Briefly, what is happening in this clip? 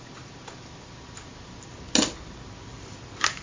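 Small metal camera parts and a jeweller's screwdriver being handled.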